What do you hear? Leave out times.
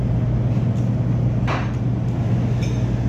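Steady low machine hum of a café interior.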